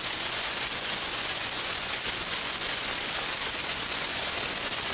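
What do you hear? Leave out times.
Steady static hiss, strongest in the treble, with a constant thin high-pitched tone running through it: the empty audio channel of an analog FPV video receiver.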